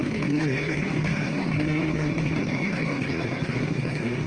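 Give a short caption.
Two-stroke chainsaw engine running steadily at an even speed.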